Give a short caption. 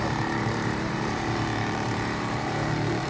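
Corded electric fillet knife running with a steady buzz as its reciprocating blades slice through fish fillets.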